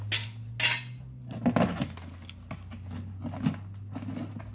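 Clear plastic zip-top freezer bag crinkling and rustling as it is handled and filled with cleaned blue crabs, with two loud sharp crackles in the first second and smaller crackles after. A steady low hum runs underneath.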